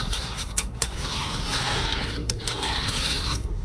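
Fingerboard wheels rolling and carving around a glossy sink basin as a long rolling hiss, broken by a couple of sharp clicks of the board's tail or trucks hitting the sink; the rolling stops about three and a half seconds in.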